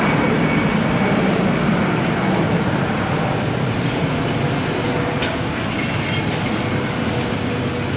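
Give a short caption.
Steady rumble of jet aircraft noise across the apron, with a faint steady whine over it.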